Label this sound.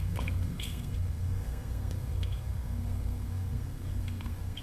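ratchet wrench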